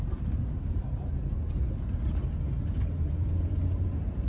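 Steady low rumble of a moving road vehicle: engine and road noise while driving.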